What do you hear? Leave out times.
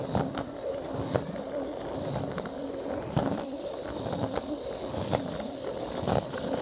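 Plarail battery-powered toy train running on plastic track, its small electric motor whirring steadily, heard from on board.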